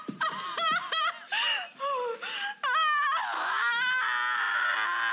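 A woman crying out in labour pains: a run of short, high cries, then a long strained wail through the last two seconds.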